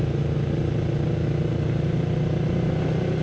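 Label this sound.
motorcycle engine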